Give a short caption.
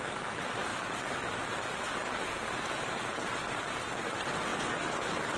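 Steady rain falling, an even hiss.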